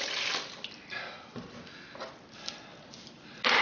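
Clear plastic wrap crinkling as it is pulled over and pressed around the mouth of a glass jar, in a longer rustle and then several short bursts. A sharp knock comes near the end.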